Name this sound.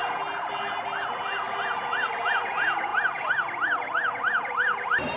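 ambulance siren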